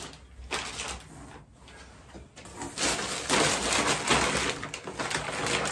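Plastic packaging bags rustling and crinkling as parts are handled, faint at first and louder from about halfway through.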